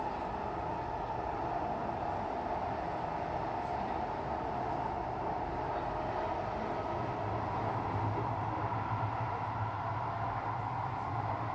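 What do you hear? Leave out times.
Running noise heard inside the passenger cabin of a Kawasaki/Nippon Sharyo C751B electric multiple unit moving between stations: a steady rush of wheels and motors.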